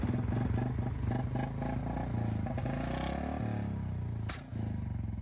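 Single-cylinder Royal Enfield Bullet motorcycle engine running and being revved, its pitch rising and falling, with one sharp click about four seconds in.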